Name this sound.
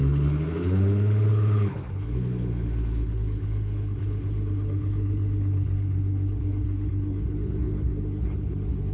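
car engine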